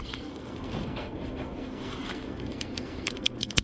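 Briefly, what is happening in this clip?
Small dry twigs being snapped off brush by hand, with rustling branches and sharp cracks that come in quick clusters, over a steady low hum.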